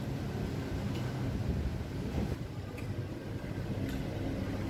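Steady low rumble, with a few light clinks of spoons and forks against plates about one, three and four seconds in.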